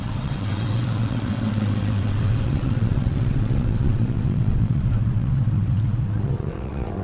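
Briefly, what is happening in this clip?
A TVR's V8 engine running with a strong, low engine note. It swells as the car pulls away across the grass and passes close by.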